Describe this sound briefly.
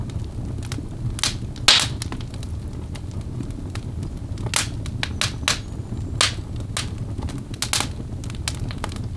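Wood fire burning in a fireplace: irregular sharp crackles and pops from the burning logs over a low steady rumble of the flames.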